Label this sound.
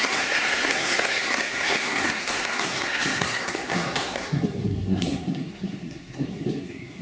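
audience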